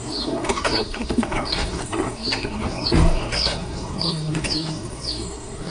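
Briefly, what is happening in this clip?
Small metal clicks and scrapes of a chainsaw's bar and chain being tightened by hand with a wrench.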